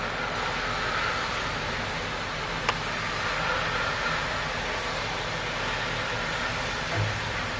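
Steady rushing noise of a load of bark sliding out of a chip trailer tipped up on a hydraulic truck dumper, with one sharp click about two and a half seconds in.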